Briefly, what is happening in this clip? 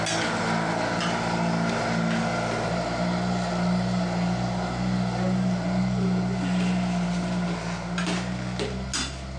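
A metal spoon and cookware clinking and scraping against a pot on a wood-fired stove: a handful of sharp clinks spread through.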